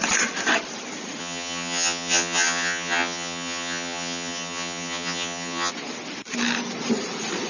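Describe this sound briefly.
Small knife cutting banana stem into cubes on a wooden block.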